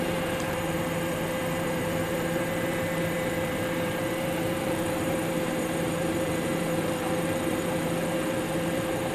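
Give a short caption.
Steady helicopter engine and rotor noise: a constant mechanical drone with an unchanging hum underneath.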